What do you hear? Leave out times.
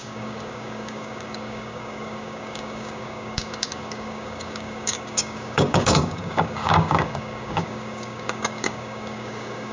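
Sharp plastic clicks and cracks as a 3D-printed plastic ratchet wrench is tapped and cranked with pliers.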